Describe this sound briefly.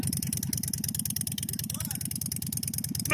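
Harley-Davidson V-twin motorcycle idling with a steady, rhythmic beat.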